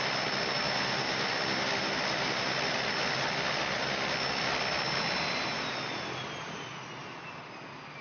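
Airliner engines running with a steady high whine, then winding down from about five and a half seconds in, falling in pitch and fading.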